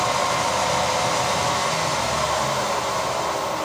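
Milling machine running in reverse on its inverter-fed three-phase motor and belt drive: a steady, quiet whirr with the belts running true. It eases down near the end as the motor speed is turned down on the inverter.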